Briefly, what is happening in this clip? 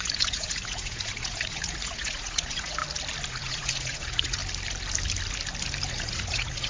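Forest stream flowing: a steady, even babble of water made of countless small trickles and splashes.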